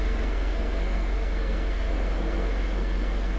Beitou, Taipei - Being renovated house
Beitou District, Taipei City, Taiwan, 15 October 2012